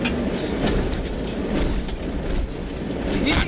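Rally car driving fast on a gravel road, heard from inside the cabin: steady engine and road noise with frequent clicks and rattles.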